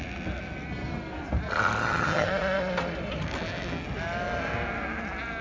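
Sardi rams bleating, several long, wavering bleats, with a clear one about one and a half seconds in and another around four seconds in.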